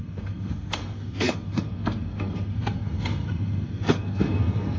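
Steady low machine hum with irregular sharp clicks and taps, a few a second at times.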